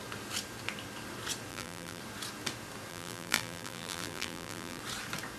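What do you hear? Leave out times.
Tarot cards dealt one at a time off the deck onto a pile on a cloth: an irregular string of light card clicks and taps, two of them louder than the rest.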